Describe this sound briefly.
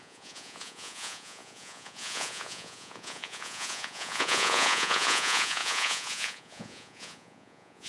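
Tear-away embroidery stabilizer being torn and peeled off the back of machine stitching in several crinkling, rustling pulls.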